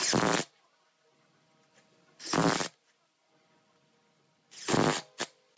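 Cordless driver running in three short bursts about two seconds apart, driving wood screws through a metal lathe faceplate into a wooden blank; the last burst ends with a brief blip.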